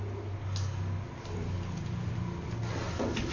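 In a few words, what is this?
tear strip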